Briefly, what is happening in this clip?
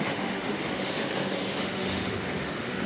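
Express train coaches rolling past close by: a steady rumble and clatter of wheels on the rails.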